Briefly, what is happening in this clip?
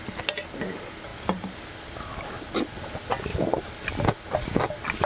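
A spoon scraping and clinking against a stainless steel mixing bowl while food is gathered up, with sharp clicks that ring briefly.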